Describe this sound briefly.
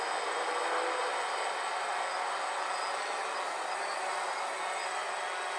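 DJI Phantom quadcopter buzzing in flight, its four propellers and motors giving a whine of several tones that drift up and down in pitch as it manoeuvres.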